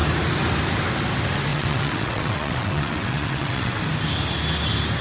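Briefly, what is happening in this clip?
An engine running steadily, a low, even hum with no change in speed.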